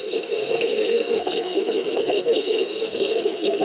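Small electric propeller thrusters of underwater ROVs churning the water, heard through an underwater camera: a steady churning hum with a thin whine above it and a few faint clicks.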